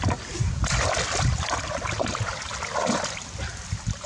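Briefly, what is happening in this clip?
Irregular splashing and sloshing of shallow stream water, from hands groping inside a bamboo plunge-basket fish trap and bare feet wading through the water.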